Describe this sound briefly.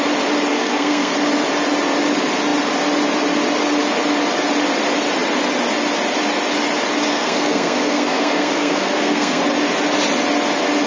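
Industrial conveyor parts-washing machine running: a steady whirring noise with a constant low hum throughout.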